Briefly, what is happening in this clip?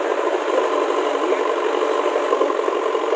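Diesel engines of a JCB backhoe loader and a tractor running steadily.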